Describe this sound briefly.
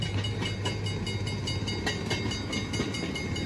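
Railroad speeders (small motorized track cars) running past one after another: small engines putting along steadily, with frequent clicks of steel wheels over the rail.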